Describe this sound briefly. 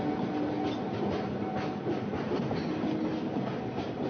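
Freight train of petroleum tank wagons rolling past close by, its wheels clacking steadily over rail joints.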